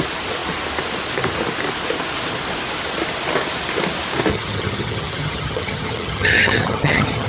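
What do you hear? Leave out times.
Steady rain pattering on the barn roof, with a few faint ticks.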